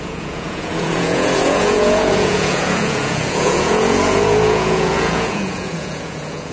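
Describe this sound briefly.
A motor vehicle passes by, its engine note rising and falling.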